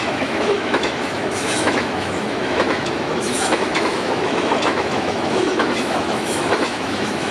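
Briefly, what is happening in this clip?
Diesel freight locomotive's air horn blowing.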